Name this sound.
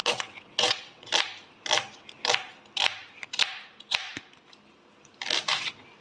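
knife chopping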